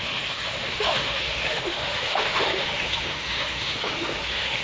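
Water trickling and seeping over a wet mud bank, a steady hiss with scattered soft pops, the sharpest a little over two seconds in.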